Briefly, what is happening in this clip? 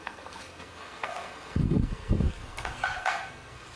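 Hard objects clinking and knocking as they are handled.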